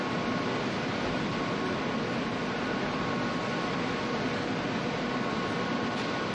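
Steady din of car-factory assembly-line machinery, with faint steady tones over it and a short hiss near the end.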